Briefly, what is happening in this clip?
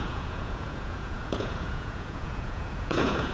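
Consumer 200-gram aerial repeater cake firing one shot at a time.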